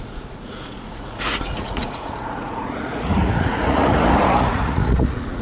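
Wind buffeting the microphone and tyre noise from a moving bicycle, with a short clatter of the bike about one and a half seconds in and a thump near the end.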